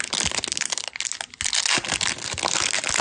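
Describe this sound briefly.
The wrapper of an O-Pee-Chee hockey card pack being torn open and crinkled by hand.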